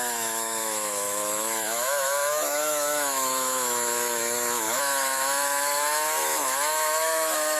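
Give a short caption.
Two-stroke chainsaw cutting through a coconut palm trunk, its engine speed rising and sagging as the chain bites into the wood.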